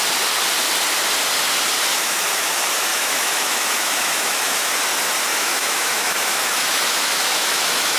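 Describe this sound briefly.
Tall waterfall with an 88 m drop pouring in heavy flow: a steady, dense rush of falling water.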